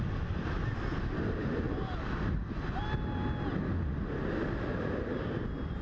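Wind buffeting the microphone of a rider-mounted camera during a fast zip-wire descent, a dense low rush. A short, faint steady tone sounds about two and a half seconds in.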